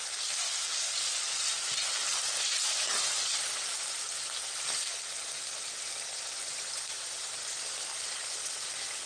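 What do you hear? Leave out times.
Sliced onions, green chillies and curry leaves sizzling in oil in a black chatti, sautéing with salt to soften.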